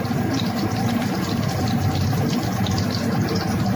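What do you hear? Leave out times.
Marinated fish steaks sizzling steadily as they shallow-fry in hot oil in a metal kadai, with a few sharp clicks of a metal spatula against the pan as they are turned.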